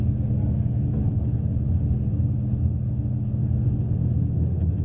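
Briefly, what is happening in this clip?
Taiwan Railways DR3000 diesel multiple unit under way: a steady low diesel engine hum over rumbling running noise.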